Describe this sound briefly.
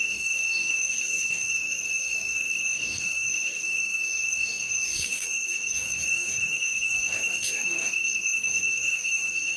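Night insects trilling steadily in a continuous high-pitched drone, with a few faint clicks and rustles in the undergrowth.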